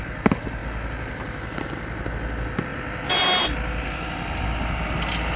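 Motorcycle running down a rough dirt road: a steady low engine and road rumble, a sharp click about half a second in, and a short horn beep lasting under half a second a little after three seconds in.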